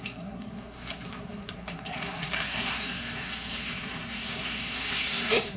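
Air being sucked out of a zipper freezer bag by mouth through a plastic drinking straw, vacuum-packing the bag: a steady airy hiss lasting several seconds that ends shortly before the bag is sealed.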